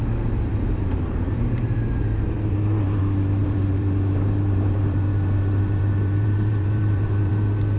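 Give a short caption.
Honda CB400 Super Bol d'Or's inline-four engine, heard from the rider's seat while riding along with wind noise underneath.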